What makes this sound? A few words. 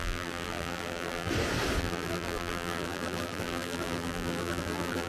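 waves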